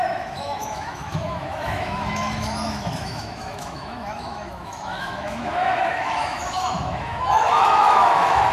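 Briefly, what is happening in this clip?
A basketball being dribbled on a hardwood gym court during live play, with sneakers squeaking on the floor and voices from spectators and players in the gym.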